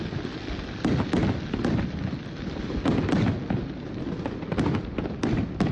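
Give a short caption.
Aerial fireworks going off in a dense barrage: many sharp bangs of shell bursts in quick succession over a continuous crackle.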